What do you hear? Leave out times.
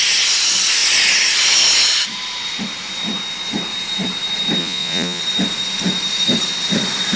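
NZR KA-class 4-8-4 steam locomotive KA 945 starting a train.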